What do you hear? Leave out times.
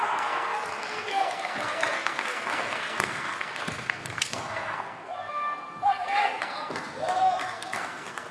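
Kendo players' kiai: long, drawn-out high yells.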